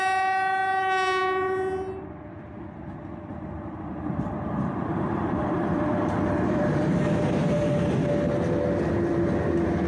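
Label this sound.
freight train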